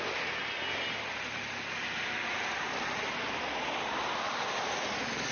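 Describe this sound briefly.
Steady background hiss of road traffic.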